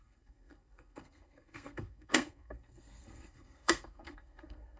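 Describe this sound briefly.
Irregular sharp clicks and knocks of the plastic door rings and clips of a Samsung washing machine door being worked apart with a screwdriver.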